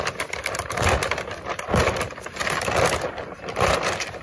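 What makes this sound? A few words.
plastic packaging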